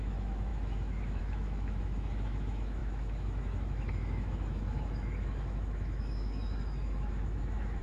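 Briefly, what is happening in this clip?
Outdoor ambience: scattered bird calls, some like fowl or a rooster, over a steady low rumble.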